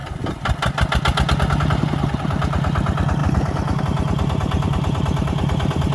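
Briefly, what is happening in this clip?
Kubota engine running steadily with a rapid, even firing beat.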